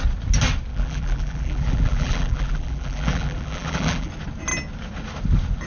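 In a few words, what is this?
hydraulic cylinder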